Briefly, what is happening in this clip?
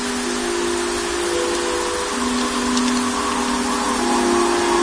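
Room tone.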